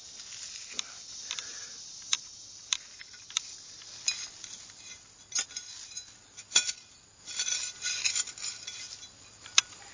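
Double-serrated blade of a Lesche Sampson T-handle digging shovel being driven into and scraping through soil, with sharp metallic clinks spread through and a longer stretch of crunching scrape about two-thirds of the way in.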